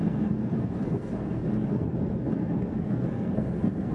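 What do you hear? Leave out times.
Steady car interior noise while driving slowly: the engine running and the tyres rolling over a paver-stone street, heard from inside the cabin.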